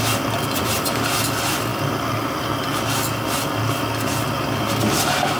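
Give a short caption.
Dry rice grains scraped and stirred with a plastic slotted spatula in a nonstick pot, over a steady low hum.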